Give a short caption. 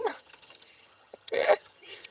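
A child's voice warbling.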